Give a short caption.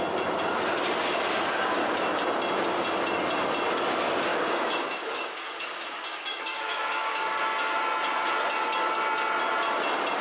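Freight train of tank cars and hoppers rolling past, wheels rumbling and clicking over the rail, with a locomotive horn sounding faintly.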